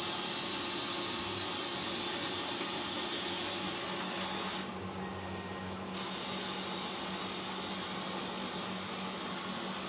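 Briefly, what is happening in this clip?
Spindle of a homemade CNC mill spinning one-inch aluminum bar stock as a lathe while gang-mounted turning tools machine a test part, with a steady high whine and hiss.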